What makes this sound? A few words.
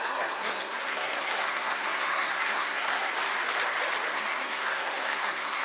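audience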